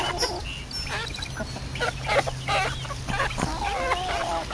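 Chickens clucking in short calls while feeding on black soldier fly larvae, with a longer wavering call about four seconds in.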